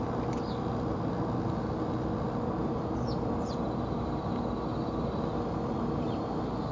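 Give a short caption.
A steady low mechanical hum with a constant drone, and a few faint high chirps and thin clicks scattered over it.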